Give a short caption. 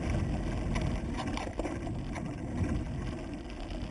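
Mountain bike rolling along a forest trail, heard from a camera mounted on the bike or rider: steady wind and tyre rumble with scattered knocks and rattles from the bike over bumps.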